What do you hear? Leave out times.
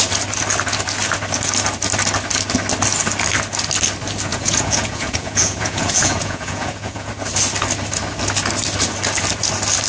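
Siberian husky panting, with many small clicks and smacks from her mouth.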